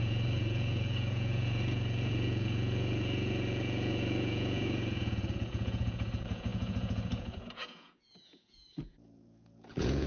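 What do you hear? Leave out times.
ATV engine running as it is ridden over the forest floor, its pitch wavering with the throttle.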